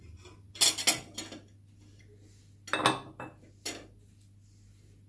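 Kitchen clatter from a plastic cup knocking and scraping against a glass mixing bowl as yogurt is emptied into it: short clinks and knocks in clusters about half a second in and around two and a half seconds in, with one more knock a little later.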